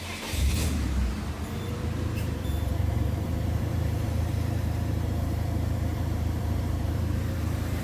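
Peugeot 206 petrol engine started with the key: the starter cranks briefly and the engine catches about half a second in, then settles into a steady idle.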